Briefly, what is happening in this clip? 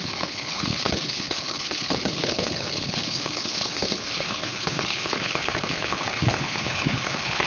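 Aerial fireworks display: dense rapid crackling and popping over a steady hiss.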